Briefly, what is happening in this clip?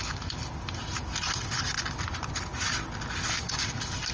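Paper crinkling and rustling as a small sheet is folded and creased by hand into an origami crane: a quiet run of irregular sharp crackles.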